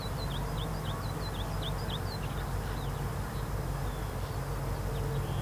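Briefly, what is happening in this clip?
Two diesel-electric locomotives, Pacific National BL and 81 class, working slowly up a grade with a 40-hopper grain train: a low engine drone that grows louder as they approach.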